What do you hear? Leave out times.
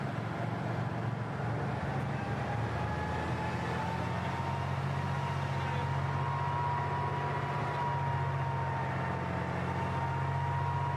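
KiHa 40 diesel railcar running under power with a steady engine drone.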